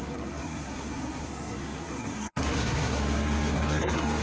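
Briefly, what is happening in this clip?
Steady low rumble and hum of a moving road vehicle heard from inside the cabin.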